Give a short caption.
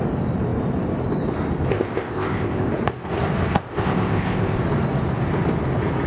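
Aerial fireworks going off: a dense, continuous din of bursts and crackle.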